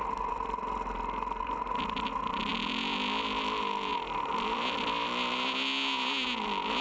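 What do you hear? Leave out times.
Motocross dirt bike engine heard from on the bike, revving up and down over and over as the rider accelerates and backs off around a dirt track, with a steady high whine underneath.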